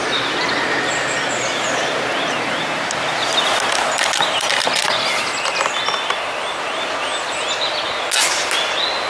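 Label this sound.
air rifle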